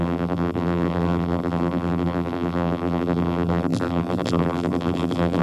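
Steady road and engine noise inside a car cruising on a highway, a constant low rumble with a few faint clicks in the second half.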